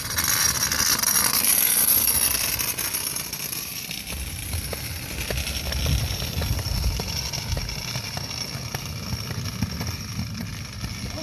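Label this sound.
kick scooter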